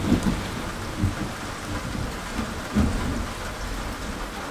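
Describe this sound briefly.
Steady rain with rolling thunder.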